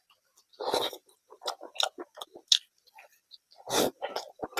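Close-miked chewing and wet mouth sounds of a man eating curried chicken leg and khichdi by hand, irregular and crackly. Two louder bursts come about a second in and again near four seconds.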